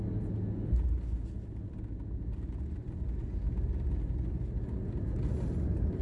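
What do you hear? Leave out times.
Airbus A320 cabin noise on landing.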